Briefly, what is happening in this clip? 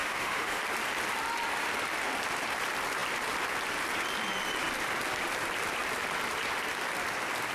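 Large concert-hall audience applauding steadily after a symphony, with a few shouted cheers rising above the clapping.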